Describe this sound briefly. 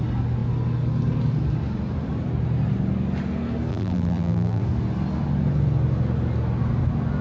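A motor running with a steady low hum, its pitch shifting slightly a few times.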